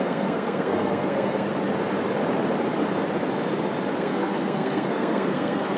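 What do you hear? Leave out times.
Helicopter hovering close overhead on a rooftop air-conditioner lift, its rotor and engine noise loud and steady, with a thin high whine held over it.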